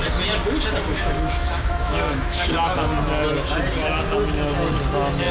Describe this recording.
standing next to a tall apartment building. a party taking place in one of the apartments. young people talking on the balcony. (sony d50)